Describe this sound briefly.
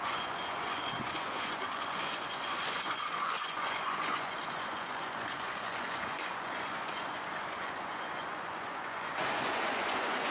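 Rushing water of a river in flood, a steady noisy wash.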